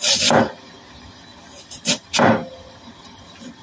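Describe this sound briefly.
Cleaver chopping raw potato into small pieces.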